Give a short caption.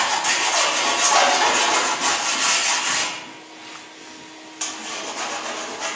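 Jigsaw cutting through a brass sheet worktop, a fast rasping saw with brief breaks.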